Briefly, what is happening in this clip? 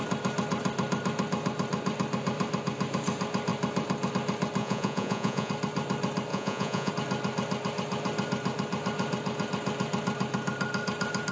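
WM210V benchtop metal lathe running under power, its chuck spinning against a carbide-insert cutting tool. It makes a steady whine with a fast, even pulsing.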